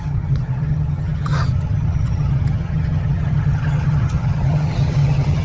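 2020 Dodge Challenger Scat Pack's 392 HEMI V8 running at a steady cruise, a low, even drone with no revving, fitted with its new aftermarket exhaust.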